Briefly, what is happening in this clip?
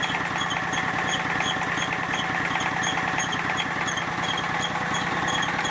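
Motorized wet-rice grinder running steadily as soaked rice is milled into rice milk: a constant machine hum with a fast, regular ticking over it.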